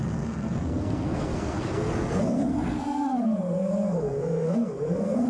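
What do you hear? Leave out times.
Brushless motors of a 5-inch FPV freestyle quadcopter whining, the pitch swooping up and down with the throttle.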